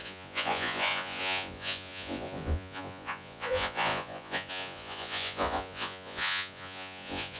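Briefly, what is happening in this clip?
A plastic Talking Tom toy cat being handled: irregular clicks, knocks and rustles as it is picked up and turned.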